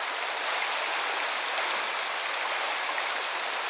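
Fast river current rushing over a shallow riffle: a steady rush of water with small splashes.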